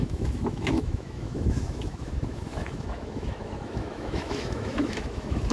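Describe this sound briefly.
Wind rumbling on the microphone, with several short knocks spread through it as a large wooden board is worked loose from a clapboard wall.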